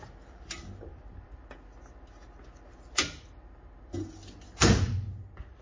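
Electrical breaker panel being worked by hand: the metal panel door's latch and door clicking open, then circuit breakers being switched back on. There are a few light clicks, a sharp snap a little past halfway, and a louder, heavier thud about four and a half seconds in.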